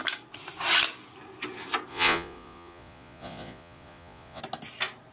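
Plastic clicks and clatter from a Sony Mavica floppy-disk camera being handled as its floppy disk comes out. Later come two short bursts of quick clicks, four or five in each.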